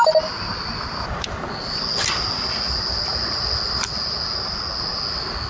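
Insects droning steadily at a high pitch, dropping out briefly about a second in. Right at the start a short, loud run of three or four falling notes, and two sharp clicks later on.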